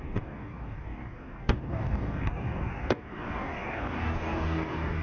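Aerial firework shells bursting overhead: four sharp bangs over a steady low rumble, with a denser hiss in the second half.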